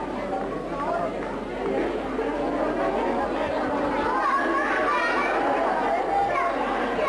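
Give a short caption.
Many overlapping voices chattering in a large hall, with no one voice standing out.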